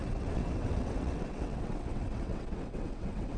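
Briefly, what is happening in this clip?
Sport motorcycle riding at steady cruising speed.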